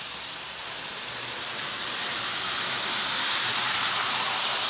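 Marx postwar E7 toy diesel locomotive running fast around the track: a steady whirring rumble of its electric motor, gears and wheels, growing louder over the first few seconds as it comes near.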